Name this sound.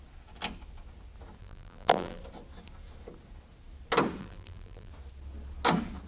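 weatherstrip clips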